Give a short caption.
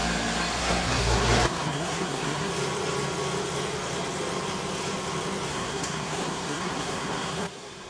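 A road bike ridden hard at 210 W on indoor rollers, with tyres and drums running at steady speed.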